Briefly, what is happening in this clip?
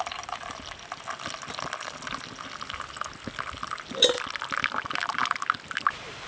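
Hot boiled birch sap poured in a stream from a stainless steel kettle into an enamel mug.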